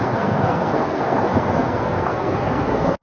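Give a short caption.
Shallow mountain river rushing steadily over gravel and stones.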